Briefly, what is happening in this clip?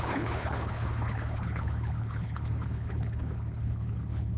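Steady low hum of an idling boat engine over water trickling and lapping among shore rocks.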